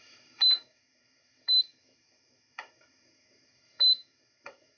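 Air fryer control panel beeping as its timer button is pressed to set the cooking time: four short, high-pitched beeps, with quieter clicks in between.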